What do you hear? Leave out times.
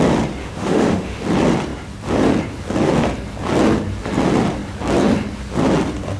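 Smovey vibration ring swung back and forth by hand.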